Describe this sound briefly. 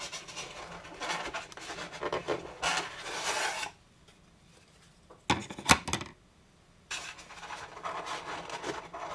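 Hands pulling and pressing a black moulded foam packaging insert inside a cardboard box: stretches of foam rubbing and scraping against the box, broken by a few sharp knocks, with quiet pauses between.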